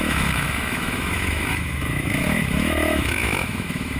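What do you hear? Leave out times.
Supermoto motorcycle engine heard from the rider's seat, repeatedly revving up and dropping off through the corners of a dirt section.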